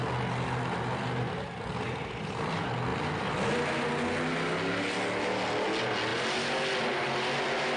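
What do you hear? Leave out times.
Grave Digger monster truck's supercharged V8 engine running loud and revving hard, its pitch wavering up and down as the truck spins a donut in the dirt.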